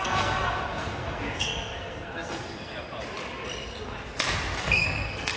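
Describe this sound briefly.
Badminton play on a wooden hall floor: irregular sharp racket hits on the shuttlecock and short high squeaks of court shoes on the floor, with voices in the background.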